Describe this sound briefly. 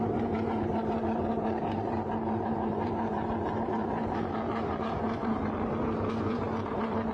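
Nissan GT-R R35 twin-turbo V6 with a loud aftermarket exhaust, one car driving hard.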